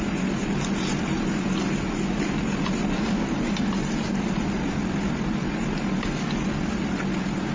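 Close-up eating sounds: a mouthful of Nestlé Koko Krunch chocolate cereal in milk being chewed, with a few faint clicks of a plastic spoon against the bowl as it scoops, over a steady low hum.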